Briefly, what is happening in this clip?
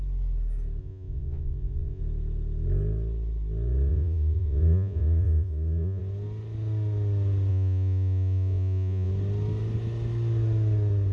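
Car exhaust at the tailpipe as the engine is revved again and again, the pitch rising and falling with each blip. First the stock muffler alone.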